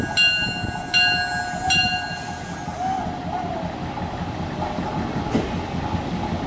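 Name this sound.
locomotive bell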